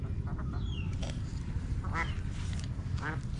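Ducks quacking in a few short calls, about halfway through and again near the end, over small birds chirping and a steady low rumble.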